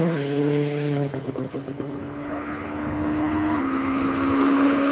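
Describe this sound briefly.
Rally car engines at full throttle on a tarmac stage, revving up and dropping back over and over through quick gear changes, as several cars pass in turn: a Porsche 911 first, a Peugeot 208 later on.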